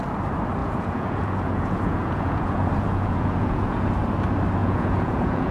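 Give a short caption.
City street traffic going by.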